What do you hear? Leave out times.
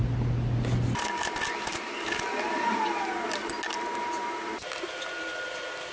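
Kitchen knife slicing a tomato.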